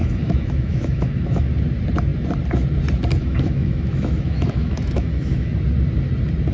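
Small irregular clicks and rubbing from a plastic toy three-wheeler being handled and turned by fingers, its wheels and body knocking lightly, over a steady low hum.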